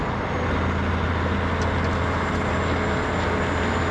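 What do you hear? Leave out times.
Large farm tractor with dual rear wheels driving past on the road, its engine a steady low drone.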